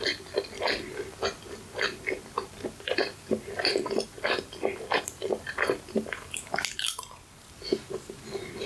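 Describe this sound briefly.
Close-miked biting and chewing of a soft maple-syrup muffin.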